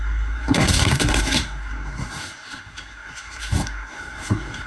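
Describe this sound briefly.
A deck of cards being shuffled by hand.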